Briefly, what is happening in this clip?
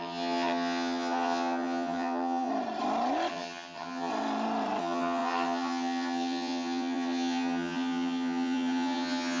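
Formula Offroad hill-climb car's engine revving hard, its pitch rising and falling as the throttle works.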